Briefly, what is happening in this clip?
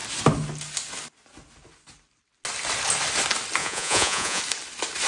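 Cardboard shipping box being cut open and its flaps pulled back.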